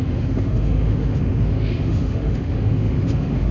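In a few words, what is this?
train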